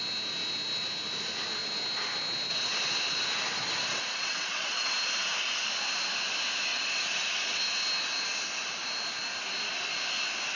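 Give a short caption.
Union Pacific 844 steam locomotive standing and venting steam: a loud, steady hiss with a constant high tone in it.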